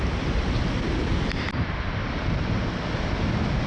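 Wind on the microphone over the steady rush of rough sea surf breaking on the rocks, with two short clicks about one and a half seconds in.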